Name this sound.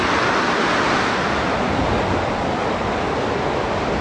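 river rapids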